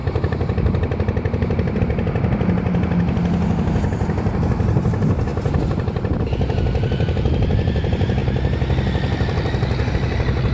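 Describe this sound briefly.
A steady, rapid mechanical clatter of an engine running close by.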